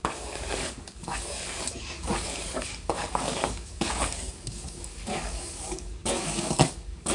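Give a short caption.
Hairbrush strokes through long hair.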